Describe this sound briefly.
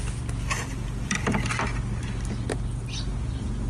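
Scattered plastic clicks and knocks as batteries are fitted into the battery tray of an SM4 bat detector's plastic case.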